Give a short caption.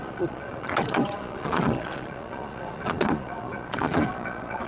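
Rowboat being rowed on a pond.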